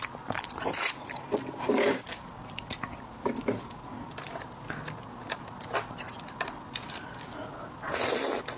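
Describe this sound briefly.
Close-miked eating of cooked crayfish: irregular crunches and cracks as shell is bitten, with wet sucking and chewing of the meat.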